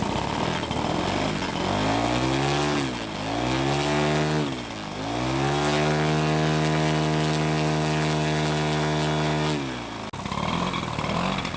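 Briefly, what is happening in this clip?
Large two-stroke gasoline engine of a 50%-scale Sukhoi Su-26 RC plane running with its propeller turning: two quick throttle blips.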